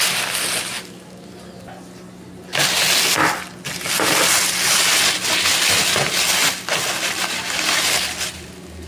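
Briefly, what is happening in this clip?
Plastic shopping bags rustling and crinkling as they are handled, in two spells.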